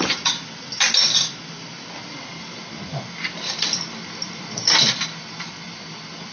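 A cat collar clinking and jingling against a stainless steel water bowl as a kitten paws at it: four short clusters of metallic rattling, the loudest about a second in and about five seconds in.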